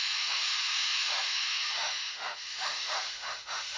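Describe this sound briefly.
Sound decoder of an REE Modèles 231K steam locomotive model playing the engine pulling away.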